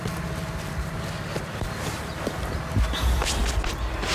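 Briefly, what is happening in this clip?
Gloved hands pushing loose, crumbly field soil back over an opened maize seed row: scattered soft crackles and clicks of falling earth.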